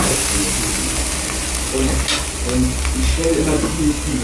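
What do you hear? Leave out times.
Marinated pork skewers and chicken sizzling on an electric grill, with a few sharp clicks of metal tongs against the grill rack.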